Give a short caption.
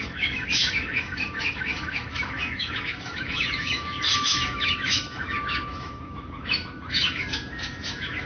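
Pet budgerigars chattering: a busy run of short chirps and squawks, with brief held whistled notes scattered throughout.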